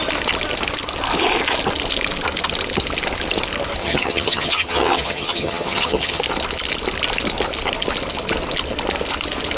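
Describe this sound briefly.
Close-up eating sounds, chewing and lip smacks clicking many times, with a couple of louder slurps, over the steady trickle of a stream.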